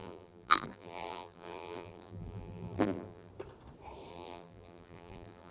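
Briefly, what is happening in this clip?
Magnet-fishing magnet being handled and thrown into a canal on its rope.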